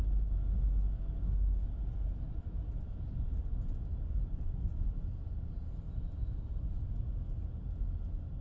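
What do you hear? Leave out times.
GAZ-A65R52 GAZelle Next minibus driving, heard from on board.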